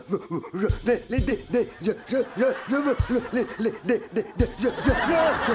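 A man's voice making a laugh-like hooting sound over and over, about three short rising-and-falling hoots a second, with a few dull thumps among them.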